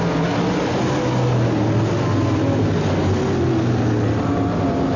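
Several dirt modified race car engines running together, their pitches rising and falling as the cars circle the track.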